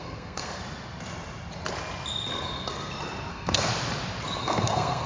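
Badminton rally: about four sharp racket strikes on a shuttlecock, with short high squeaks of shoes on the wooden court floor between them.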